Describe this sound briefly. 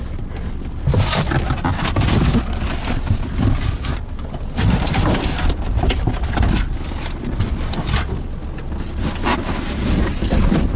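Cardboard boxes and plastic-wrapped packages being pulled and shifted by hand, with irregular rustling, crackling and dull thuds over a low handling rumble.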